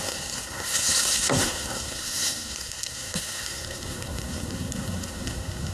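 A loud, sharp knock or crack close by, just before one and a half seconds in, led by a brief rustle. A second, shorter and fainter click follows about two seconds later.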